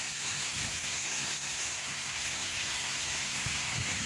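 Heavy rain falling on rooftops and a paved street, a steady, even hiss.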